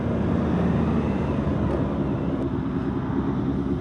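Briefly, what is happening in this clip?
Motorcycle engine running steadily at road speed with wind and road noise on an onboard camera.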